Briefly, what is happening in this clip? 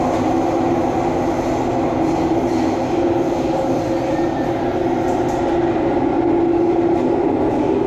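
Kawasaki-CRRC Qingdao Sifang CT251 metro train heard from inside the passenger car as it runs through a tunnel between stations. Its wheels and running gear make a steady, even rumble with a low hum over it.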